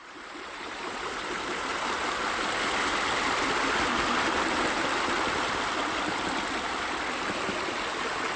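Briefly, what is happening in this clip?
Water running steadily over a weeping rock water feature, a continuous stream-like rush.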